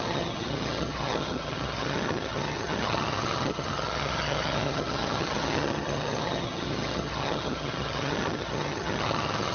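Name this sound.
motorcycle engine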